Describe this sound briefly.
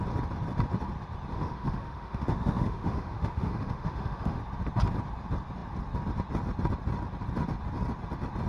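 Italian ALn 668 diesel railcar running along the line, heard from on board: a steady rumble of the underfloor engine and wheels on the rails with a faint steady whine.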